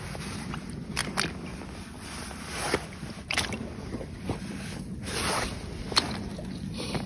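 Footsteps in rubber boots crunching over loose creek-bed gravel, one step about every second at an uneven pace.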